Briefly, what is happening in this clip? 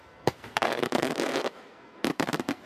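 Daytime firework display: cylindrical aerial shells bursting overhead. Sharp single bangs alternate with dense rattling volleys of many small reports, repeated several times, over a rolling echo.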